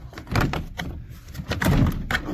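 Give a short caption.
Plastic windshield cowl panel knocking and clattering as it is worked loose and lifted out of its groove: a few sharp knocks.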